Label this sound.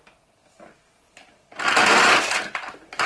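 vacuum cord reel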